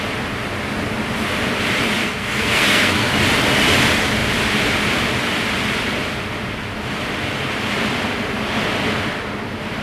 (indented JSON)
{
  "title": "Daren St., Tamsui Dist., New Taipei City - strong wind and rain",
  "date": "2015-08-08 02:55:00",
  "description": "typhoon, Gradually become strong wind and rain\nZoom H2n MS+XY",
  "latitude": "25.17",
  "longitude": "121.44",
  "altitude": "45",
  "timezone": "Asia/Taipei"
}